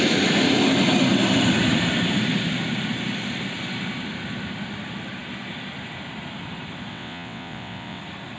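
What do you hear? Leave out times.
Suburban electric train passing close by.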